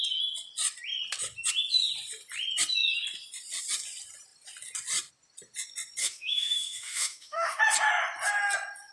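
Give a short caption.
A curved blade hacking into a tree trunk's bark in a run of sharp chops, with short high chirping calls repeating through them.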